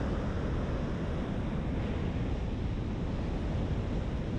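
Steady wind rushing over the microphone while riding an e-bike along the beach, with breaking surf behind it.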